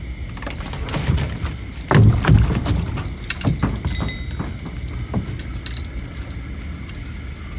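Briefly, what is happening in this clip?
Light metallic jingling and clattering.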